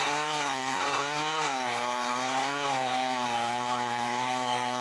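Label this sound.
chainsaw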